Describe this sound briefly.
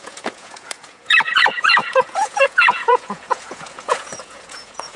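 Podenco puppies yapping and yelping in two short bouts.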